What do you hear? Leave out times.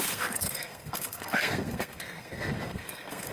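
Mountain bike rolling down a rough, rocky dirt trail: tyres grinding over stones and loose ground, with irregular knocks and rattles as the bike jolts over rocks and roots.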